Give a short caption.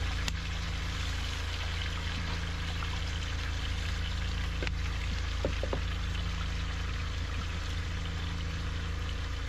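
Wood fire burning in a brick hearth under a frying pan and kettle, with scattered small crackles.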